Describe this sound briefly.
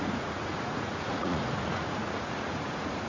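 Steady rush of a flowing river.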